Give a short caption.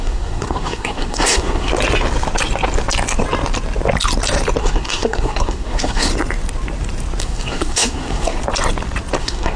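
A person chewing and biting into seafood close to the microphone, with irregular sharp crunches and clicks.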